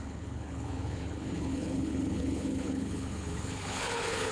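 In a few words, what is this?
racing drone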